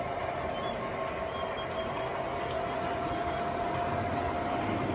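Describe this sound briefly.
An MTH O-gauge model train rolls past close by, its cars' wheels rumbling and clicking along the track.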